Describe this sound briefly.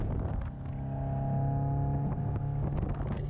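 MerCruiser 140 3.0-litre four-cylinder sterndrive engine running the boat under way on its newly fitted carburetor, with wind buffeting the microphone.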